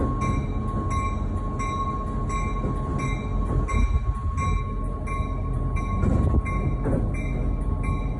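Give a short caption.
CSX diesel locomotive running slowly along street track, its engine rumbling steadily while its bell rings in an even rhythm.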